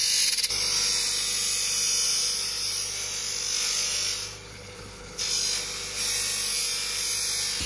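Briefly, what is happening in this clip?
Electric bench grinder running steadily with a buffing wheel, humming, while metal plier handles are pressed against the spinning wheel and polished with a steady hiss.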